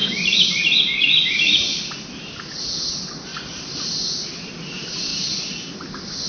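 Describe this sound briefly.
Woodland ambience.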